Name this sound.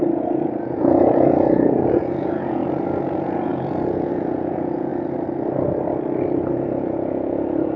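motorcycle engine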